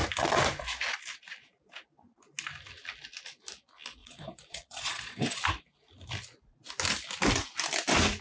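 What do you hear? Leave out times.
White fabric of a Godox octagon softbox rustling and crinkling as it is unfolded and handled.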